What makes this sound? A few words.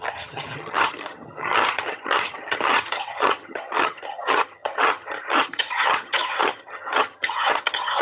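ice chewing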